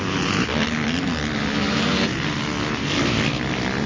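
Motocross motorcycle engines revving hard on the track, the pitch climbing and dropping over and over as riders work the throttle through jumps and turns.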